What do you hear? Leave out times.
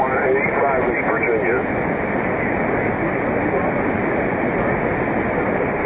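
Shortwave amateur-radio reception on 3816 kHz, in the 80-metre band.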